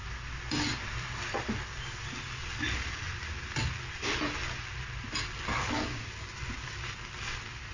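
A steel spoon stirring and turning fried rice in a pot, scraping and knocking against the pot about once a second, with the rice sizzling in the pan over the flame.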